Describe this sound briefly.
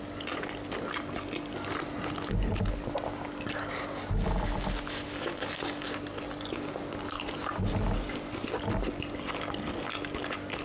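Close-up biting and chewing of a large chicken shawarma wrap, with many small scattered crunches and crackles over a faint steady hum.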